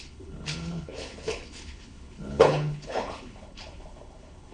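Small metal screws and nuts clinking together and a plastic parts bag rustling as kit hardware is sorted by hand, in a handful of separate clicks and rustles, the loudest about two and a half seconds in.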